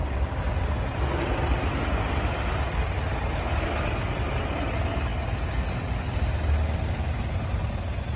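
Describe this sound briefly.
Heavy diesel trucks idling with a low rumble.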